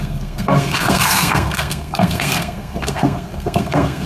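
A wooden spoon stirring a thick sauce in a stone-coated pan: a sharp knock against the pan a little under a second in, then irregular scraping with several lighter knocks.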